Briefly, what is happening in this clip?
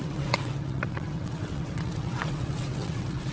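Goats nibbling and licking at another goat's horns: scattered small clicks and scrapes of teeth on horn, over a steady low hum.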